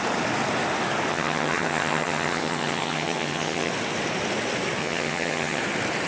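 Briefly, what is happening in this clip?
Snowmelt creek rushing and splashing over rocks in a steady, even rush of water.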